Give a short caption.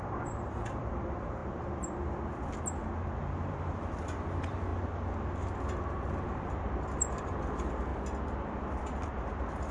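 Steady low rumble of distant road traffic, with a few faint high bird chips and light clicks scattered through it.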